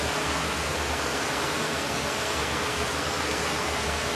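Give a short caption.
Bank of electric wind-generator fans running steadily: an even rushing noise with a constant hum.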